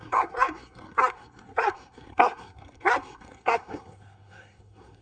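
German shepherd protection dog barking to guard a man: about eight barks, roughly one every two-thirds of a second, stopping about three and a half seconds in.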